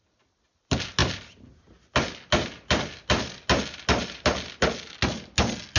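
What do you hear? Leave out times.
Hammer driving galvanized ring-shank roofing nails into the finger joints of a spruce hive box.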